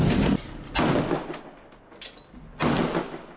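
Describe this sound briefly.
Assault rifles fired from inside a room out of a window: a few single shots, each echoing off the walls.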